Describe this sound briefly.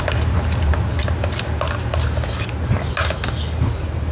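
Slime being stirred and kneaded by hand in a glass cup as the activator takes hold.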